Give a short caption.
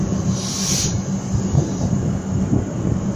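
Comeng electric suburban train pulling out of the platform.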